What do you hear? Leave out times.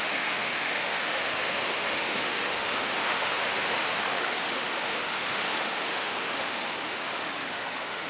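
Floodwater rushing and splashing as a Land Rover Defender 90 wades through it, its wheels and front pushing up a bow wave.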